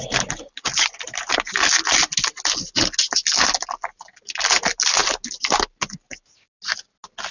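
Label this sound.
plastic wrapper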